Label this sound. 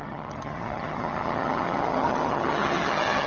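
truck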